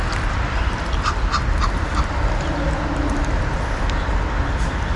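Wind rumbling on the microphone, with a few faint short ticks between about one and two seconds in.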